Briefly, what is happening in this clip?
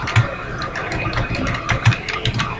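Typing on a computer keyboard: uneven runs of key clicks as a sentence is typed out.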